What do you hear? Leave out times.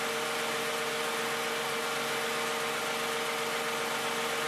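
2010 Toyota Camry's 2GR-FE 3.5-litre V6, at 161,500 miles, idling steadily as it warms up after a cold start.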